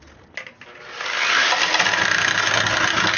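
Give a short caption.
Angle grinder running with its disc carving into the inside of a pink cedar root bowl, the motor whine wavering as the load changes.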